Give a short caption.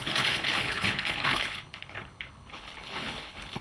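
Paper being handled.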